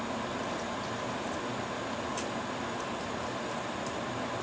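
Steady, even hiss of a kitchen with a pot of milk heating on a gas hob, with one faint tick about halfway through.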